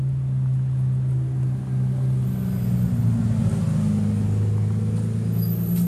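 Lamborghini Diablo VT's V12 engine running at low revs as the car drives slowly past, a steady deep note that shifts in pitch about two and a half seconds in.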